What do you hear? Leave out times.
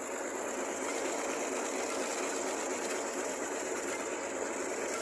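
Long flat drive belt running over a Massey Ferguson tractor's belt pulley to power a tubewell pump, a steady rubbing, rasping run, with the tractor's diesel engine running at low revs underneath.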